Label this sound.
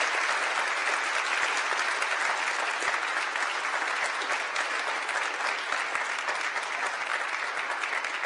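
audience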